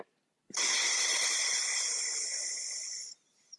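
A man breathing out through his right nostril in alternate-nostril breathing (anulom vilom pranayama): one long, even, airy exhale starting about half a second in, slowly fading over about two and a half seconds, then stopping.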